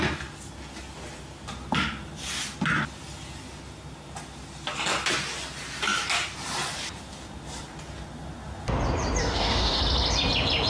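Short scattered swishes of a cloth wiping glossy kitchen cabinet doors and a chrome bar-stool base. About eight and a half seconds in this gives way to outdoor ambience: a steady hiss with small birds chirping rapidly.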